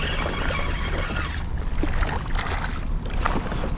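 A hooked speckled trout being reeled in to a kayak: the fishing reel clicks and crackles over water noise, with a low wind rumble on the microphone. The noise grows louder near the end as the fish reaches the surface.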